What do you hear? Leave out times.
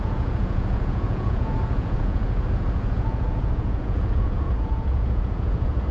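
Riding a Yamaha NMAX scooter: a steady rush of wind and road noise over the scooter's single-cylinder engine.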